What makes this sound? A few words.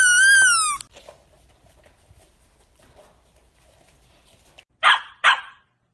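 dog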